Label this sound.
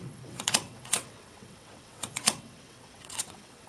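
carburetor throttle linkage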